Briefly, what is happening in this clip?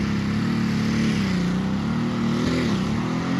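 Pulling tractor's engine at full throttle, dragging a weight-transfer sled, its pitch wavering up and down.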